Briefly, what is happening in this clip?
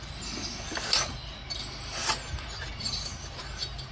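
Briggs & Stratton 550EX engine being turned over slowly by hand through a couple of revolutions to recheck valve clearance.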